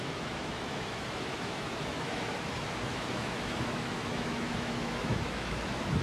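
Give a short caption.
Steady, dense hiss of typhoon rain and wind, with a few faint knocks.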